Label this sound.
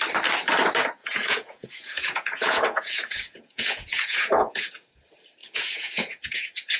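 paper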